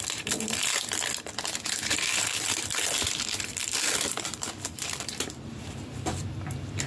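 Crinkling of thin plastic packaging being torn open and pulled off trading cards, a dense run of crackles that thins out and quiets about five and a half seconds in.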